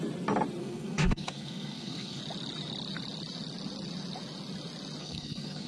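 Two hard knocks about half a second in, the second one louder, then a steady high-pitched insect buzz.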